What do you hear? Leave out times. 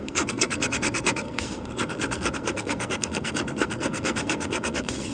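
A coin scratching the coating off a lottery scratch-off ticket in rapid back-and-forth strokes, pausing briefly several times.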